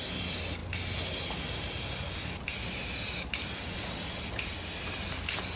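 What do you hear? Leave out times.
Aerosol spray-paint can hissing in long passes while a bare wood bench gets a coat of paint. Each pass is broken by a short pause as the nozzle is let go.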